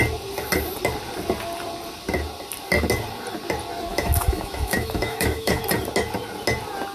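Metal spoon stirring in a ceramic mug of tea, clinking against the sides in a quick, uneven series of light clicks.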